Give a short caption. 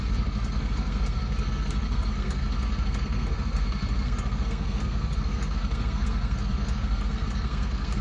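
Car driving, with a steady low rumble of engine and road noise that doesn't change.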